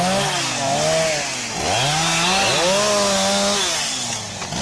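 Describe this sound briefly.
Two petrol chainsaws cutting through a thick felled tree trunk, the engines revving up and down as they bog under load in the wood and pick up again.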